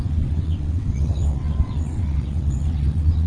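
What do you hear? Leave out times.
Low steady background rumble with a few faint, short bird chirps.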